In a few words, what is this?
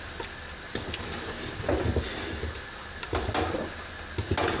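stirring pot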